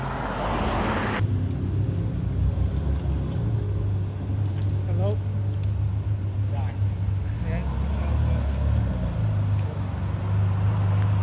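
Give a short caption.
Ferrari 458 Speciale Aperta's naturally aspirated V8 idling steadily.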